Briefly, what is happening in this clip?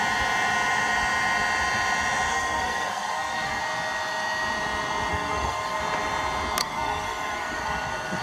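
Handheld electric heat gun running steadily, its fan blowing with a steady whine, held on one spot of a plexiglass sheet to soften it for bending.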